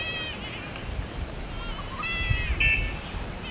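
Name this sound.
animal call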